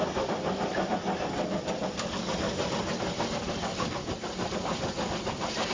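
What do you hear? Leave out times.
Eureka & Palisade No. 4, a wood-burning Baldwin 4-4-0 narrow-gauge steam locomotive, running along the track: a steady dense sound of exhaust, steam hiss and running-gear and rail clatter.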